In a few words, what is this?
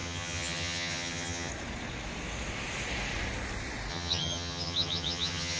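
songbird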